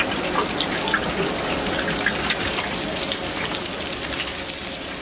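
Hot oil sizzling steadily around a whole fish deep-frying in a large iron kadai, with a dense crackle of small pops.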